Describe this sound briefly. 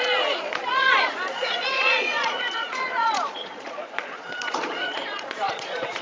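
Voices calling and shouting across a soccer field during play.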